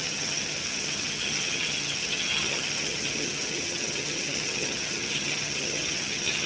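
Steady outdoor waterhole ambience: a constant high hiss with faint wavering sounds in the middle and a few small ticks.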